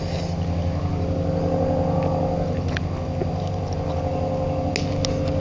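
A steady low hum like a distant motor, with a few faint clicks as a knife blade is worked into a small fish's head, spiking its brain, and one sharp click about five seconds in.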